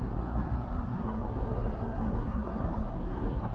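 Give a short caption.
Cabin noise of a JR Yamanote Line commuter train running along the track: a steady low rumble from the wheels and running gear, with a faint steady hum.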